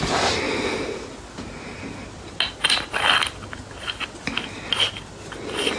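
Brass fitting being threaded by hand onto the threaded stem of a shock arrestor: faint rubbing and handling, with a cluster of sharp metallic clicks about two and a half seconds in and a few lighter ticks after.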